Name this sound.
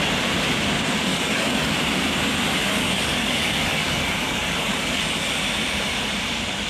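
train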